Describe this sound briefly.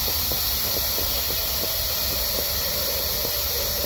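Steam hissing steadily out of an Instant Pot IP-LUX 6-quart pressure cooker's steam release valve, slowly growing fainter as the pressure vents.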